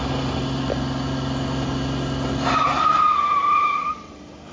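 Vehicle engine revved up and held at high, steady revs in a burnout attempt, with a tire squealing about two and a half seconds in for just over a second before the sound cuts off suddenly.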